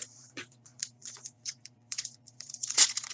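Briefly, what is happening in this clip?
Foil trading-card pack being torn open and crinkled by hand.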